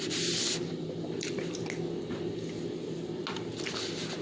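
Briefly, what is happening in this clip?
Plastic packaging crinkling and tearing, with scattered handling clicks.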